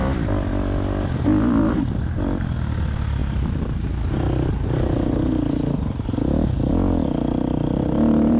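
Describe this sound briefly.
Engine of a 900 being ridden, heard from the rider's seat, running continuously and repeatedly revving up and easing off, with knocks and rattles along the way.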